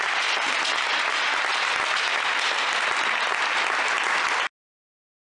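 Applause, a steady mass of clapping that cuts off abruptly near the end.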